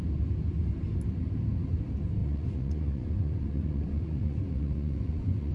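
Steady low rumble of an Airbus A350-1000 heard from inside the passenger cabin in flight: the drone of its Rolls-Royce Trent XWB engines and the rush of air past the fuselage, with a faint steady hum above it.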